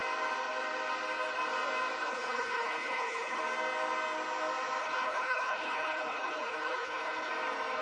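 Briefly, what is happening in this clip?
A crowd blowing many horns together, making a dense, steady, loud blare with no break.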